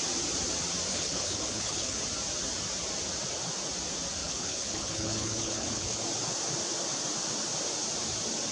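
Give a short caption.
A steady, even rushing noise, like running water.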